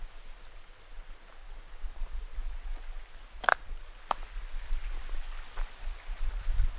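Wind buffeting the microphone: a fluttering low rumble over a faint hiss. Two sharp clicks about half a second apart a little past the middle.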